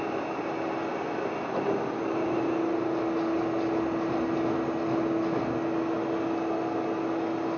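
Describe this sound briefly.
JMT CNC plate drilling machine running: a steady hum under a continuous noisy crackle.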